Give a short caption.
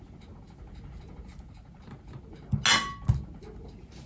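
Scattered clinks and dull knocks as cubes of butter are slid off a plate into a glass mixing bowl, the plate's edge tapping the glass and the butter landing.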